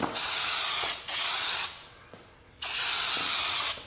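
Aerosol can of spray adhesive being sprayed in three hissing bursts, the first and last about a second long and a shorter one between, as glue is laid on the seat materials for upholstering.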